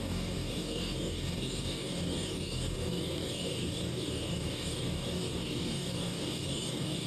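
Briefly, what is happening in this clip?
TA-4J Skyhawk's Pratt & Whitney J52 turbojet running at high power through takeoff and climb-out, heard from inside the cockpit as a loud, steady drone and whine.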